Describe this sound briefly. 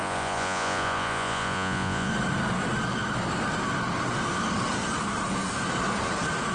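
Coupled Shinkansen trainsets passing close at high speed.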